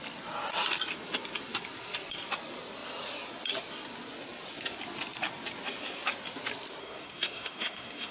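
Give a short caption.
Eating close to the microphone.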